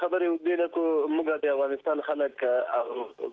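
Speech only: a person talking steadily over a narrow-band line, thin-sounding like a telephone or remote link.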